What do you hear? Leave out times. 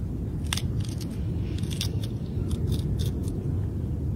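Rhesus macaque eating pea pods and fruit.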